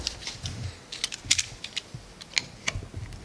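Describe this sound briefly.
Snap-off utility knife blade cutting and scraping into a painted wooden door jamb, a quick, irregular run of sharp clicks and scrapes. The knife is squaring off the rounded corners of a strike-plate recess.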